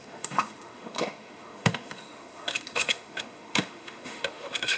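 Light clicks and small knocks of a ceramic bowl and a fork being handled on a stone countertop, scattered through, with a quicker run of clicks near the end.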